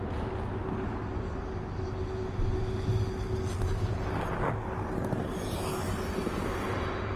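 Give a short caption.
Ice-rink background noise.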